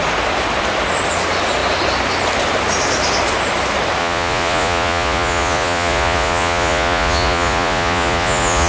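Steady rushing of a flowing trout stream, with a few short, high bird chirps over it.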